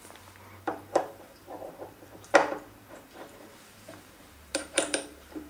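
Metal knocks and clinks as a cast-iron cylinder blank is handled and seated in a mini lathe's three-jaw chuck, with the lathe stopped. There are several sharp clacks, the loudest about two seconds in, and a quick cluster of knocks near the end.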